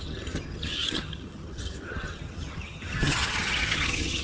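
Spinning rod and reel being handled: scattered small clicks and rattles from the reel, with one louder knock about three seconds in.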